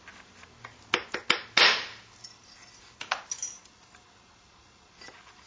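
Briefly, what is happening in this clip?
Flintknapping with an ivory punch on a large stone Clovis point: irregular sharp clicks and knocks as the punch works the edge and flakes come off, some in quick clusters, with quiet pauses between.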